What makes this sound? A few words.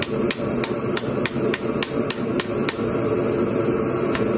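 hammer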